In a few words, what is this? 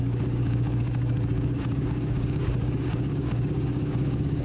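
ATV engine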